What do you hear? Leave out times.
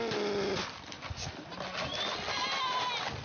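Goats and kids bleating.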